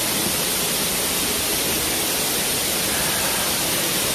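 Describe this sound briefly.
Steady rush of Dry Falls, a heavy-flowing waterfall on the Cullasaja River, pouring onto the rocks below.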